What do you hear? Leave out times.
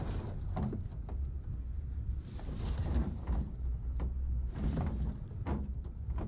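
Irregular knocks, scrapes and rustling from a blue plastic trash can and its black plastic liner bag being tipped and handled, over a steady low rumble.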